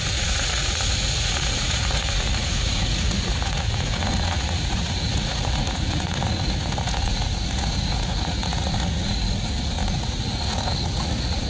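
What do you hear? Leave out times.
Pink smoke firework hissing steadily as it pours out smoke.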